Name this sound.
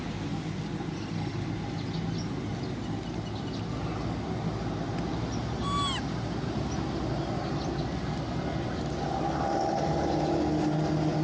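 engine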